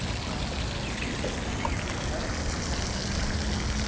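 Steady outdoor background rumble with a faint low hum coming in about two seconds in.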